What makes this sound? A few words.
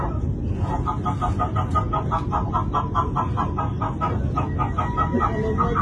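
chicken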